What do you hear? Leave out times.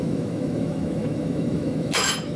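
Hand hammer striking a blacksmith's cutter held against red-hot steel in a vise, cutting a line into the hot metal.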